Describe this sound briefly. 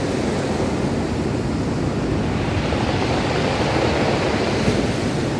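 Ocean surf breaking on a cobble beach.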